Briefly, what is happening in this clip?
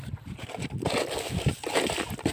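Wind rumbling on the microphone, with rustling and light clatter as shrimp and small fish are scooped from a plastic basket into a bucket with a plastic scoop and a gloved hand.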